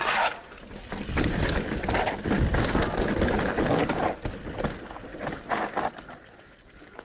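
Mountain bike riding down a dirt trail: tyres rolling and skidding with frequent knocks and rattles from the bike. The noise is heaviest in the middle and eases off near the end.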